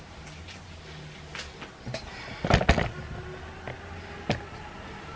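Towel rubbing and bumping as a wet cat is dried by hand, with scattered knocks, a loud cluster of knocks a little past midway and a single sharp knock about four and a half seconds in, over a low steady hum.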